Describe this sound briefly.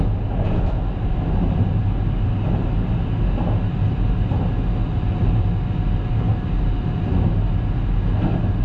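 Kintetsu 22000 series ACE limited express running at speed, heard from inside the car.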